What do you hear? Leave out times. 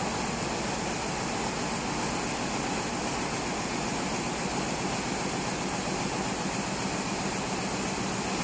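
Picanol OptiMax-i rapier weaving looms running at production speed: a loud, steady, dense mechanical noise from the machines in a weaving room.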